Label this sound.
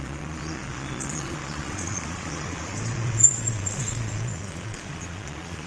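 traffic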